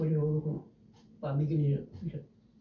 Speech > Solo speech
Classical Fatherhood Orthodox
This is how a father scolds his son
Peace, Scary